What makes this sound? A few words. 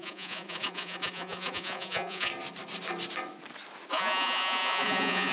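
scrubbing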